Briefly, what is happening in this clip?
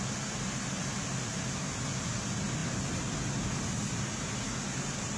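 Steam-driven band sawmill running: a loud, steady mechanical noise with a low hum underneath.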